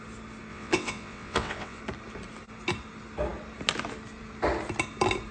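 Cookies being lifted from a plastic clamshell tray and dropped into a glass jar: scattered light clicks and knocks of plastic and glass, some with a short crinkle of the plastic tray.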